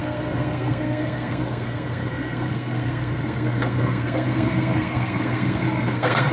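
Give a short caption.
Komatsu PC70 hydraulic excavator's diesel engine running steadily under digging load.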